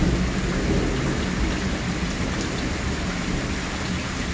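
Steady heavy rain falling on pavement, under a low rumble of thunder that eases off slowly.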